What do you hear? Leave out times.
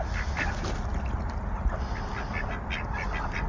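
Ducks quacking repeatedly in short calls, over a steady low rumble.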